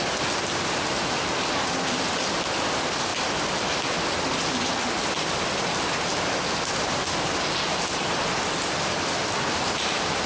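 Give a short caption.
Steady gentle rain falling on a leafy flowering shrub, an even wash of rain with many separate drop hits on the leaves.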